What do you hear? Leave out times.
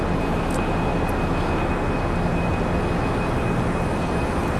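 Steady factory floor machinery noise: a continuous rushing hum with a low drone underneath and a faint, constant high whine.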